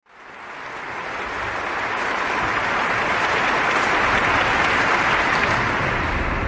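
Theatre audience applauding, fading in and swelling to steady clapping.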